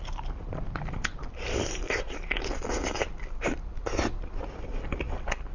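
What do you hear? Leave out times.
Close-miked eating of cola chicken wings.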